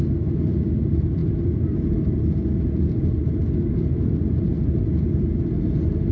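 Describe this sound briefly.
Boeing 737-800's CFM56-7B turbofan engines and the rushing airflow, heard inside the cabin during the climb after takeoff: a steady, low, even rush of noise with no change.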